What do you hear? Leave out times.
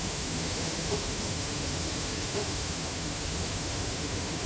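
A paint robot's spray gun hissing steadily as it coats a tractor chassis, over a steady low hum.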